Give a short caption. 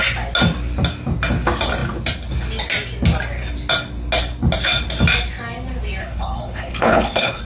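A spatula scraping and tapping against a mixing bowl as the last of the cream is scraped out.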